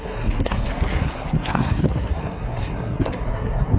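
Wind rumbling on the microphone over lapping water, with a few brief clicks or small splashes.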